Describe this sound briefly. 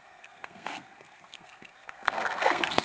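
Water splashing at the side of an inflatable boat as a hooked pike is grabbed by hand.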